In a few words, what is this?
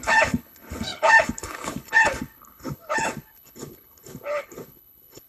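goose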